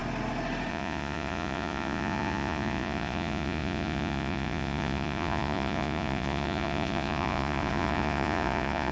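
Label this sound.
tractor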